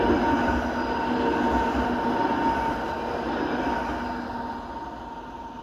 Soundscapes > Urban
ratikka17 copy
The tram driving by was recorded In Tampere, Hervanta. The sound file contains a sound of tram driving by. I used an Iphone 14 to record this sound. It can be used for sound processing applications and projects for example.
traffic, vehicle